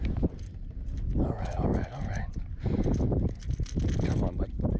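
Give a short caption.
Close handling noise as a landed bass is unhooked: scattered knocks and clicks of the lure's treble hooks and the fish against the kayak, over a low rumble of wind on the microphone, with some low muttering.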